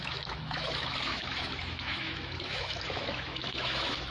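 Shallow water trickling and lapping, stirred by something moving in it, with small splashes and clicks throughout over a faint low hum.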